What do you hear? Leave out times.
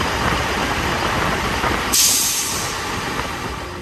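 Diesel semi truck engine running, a steady low rumble that swells and eases.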